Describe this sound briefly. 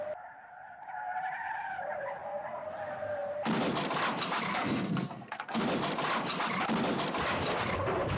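Car crash sounds: two long wavering tyre squeals.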